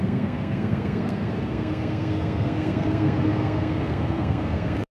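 Steady road and engine noise of a car driving along a highway, heard inside the cabin. It cuts off suddenly just before the end.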